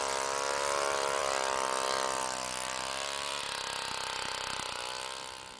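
Small gas engine of a hand-held power ice auger running steadily while drilling through lake ice; its pitch shifts a little about two-thirds of the way through, and the sound fades out near the end.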